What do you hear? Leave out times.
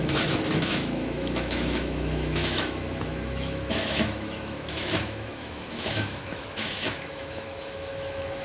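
Stick (arc) welding on a steel C-channel canopy frame.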